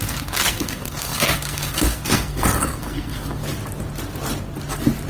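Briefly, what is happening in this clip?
Clear plastic wrapping crinkling as hands handle a new leather handbag and reach inside it.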